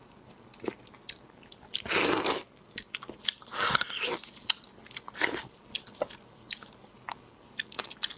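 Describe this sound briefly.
Close-miked mouth sounds of eating spicy roasted beef bone marrow.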